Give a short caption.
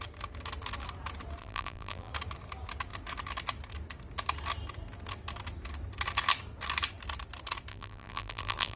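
Plastic Latch Cube, a 3x3 twisty puzzle, being turned by hand in quick succession to scramble it: a dense, irregular run of plastic clicks and clacks as the layers are twisted.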